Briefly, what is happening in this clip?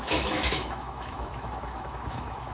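Pan of lamb shanks in broth simmering on a gas stove, a steady low bubbling.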